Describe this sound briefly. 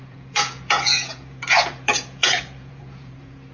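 Metal spatula scraping and stirring diced papaya in a metal kadhai.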